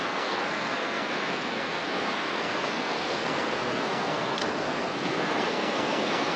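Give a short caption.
Sea surf washing onto a beach: a steady, unbroken rush of breaking waves.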